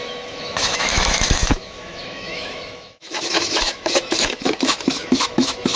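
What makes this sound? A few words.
welding arc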